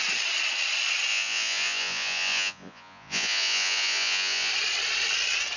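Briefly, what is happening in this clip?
Foaming coil cleaner sprayed from a hand-held spray wand onto a heat pump's outdoor condenser coil.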